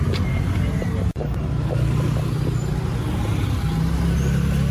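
Street traffic: motor scooters and cars running close by, a steady low engine rumble that swells about three and a half seconds in. A very brief gap in the sound comes about a second in.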